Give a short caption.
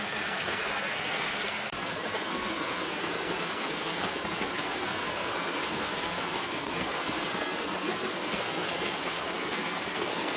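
Shallow rocky stream running.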